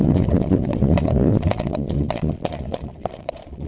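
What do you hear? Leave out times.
Wind rumbling on a body-worn action camera's microphone as the wearer moves quickly on foot, with irregular thudding footfalls and knocks on the camera.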